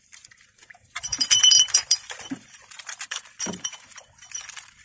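Metal-framed net crab trap being handled, with a quick run of sharp metallic clinks and rattles about a second in, then scattered lighter clicks and rustles.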